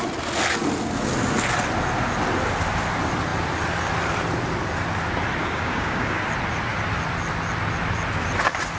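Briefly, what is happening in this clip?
Skateboard wheels rolling on pavement, a steady continuous rumble, with one sharp clack late on.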